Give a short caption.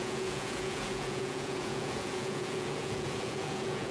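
Rotary floor scrubber shampooing a wet rug: a steady motor hum with a constant whine over an even hiss from the brush.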